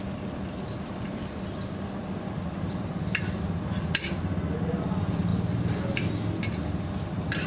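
A metal spatula scrapes and taps on a flat iron griddle as a dosa is lifted and rolled, with a few sharp clicks against a steady low hum.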